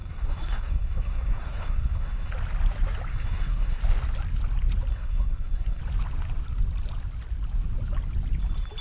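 Wind buffeting the microphone as a steady low rumble, with small waves lapping and ticking on a pebble shore.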